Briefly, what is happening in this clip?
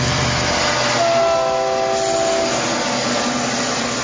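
Southern Pacific diesel freight locomotives running loudly past.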